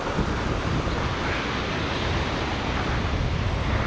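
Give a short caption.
Surf breaking and washing up the beach around the angler's feet, with wind buffeting the microphone in a heavy low rumble.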